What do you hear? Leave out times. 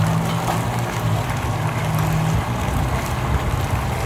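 Yamaha WaveRunner personal watercraft's four-stroke engine running at low speed, a steady hum with water churning.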